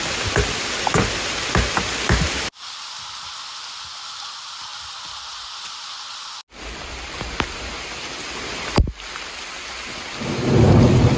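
A wooden stake being pounded into forest ground, about five evenly spaced blows under a steady hiss of rain. After a cut there is rain alone, then a single sharp knock, and a low rumble near the end.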